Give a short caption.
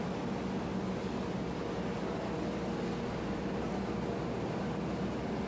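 Steady low drone of vehicle engines and ship machinery inside a ferry's enclosed vehicle deck, with a faint even hum: a truck drives across the deck while a coach waits at the ramp door with its engine running.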